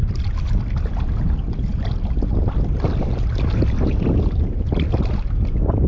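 Water splashing and sloshing in irregular bursts as a hooked bass thrashes at the side of the boat while it is grabbed by hand, over a steady low rumble.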